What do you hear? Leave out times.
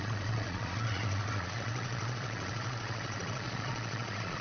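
Charcoal-fired hot-air (Stirling) engine running steadily, its pistons, crank linkages and flywheel making a rapid, even clatter over a constant low hum.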